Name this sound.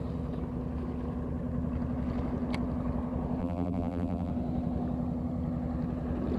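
engine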